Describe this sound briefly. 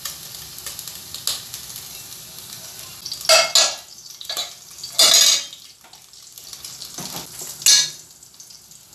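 Kitchen clatter as a cooking pot on a gas stove is readied: a few scattered clicks and knocks.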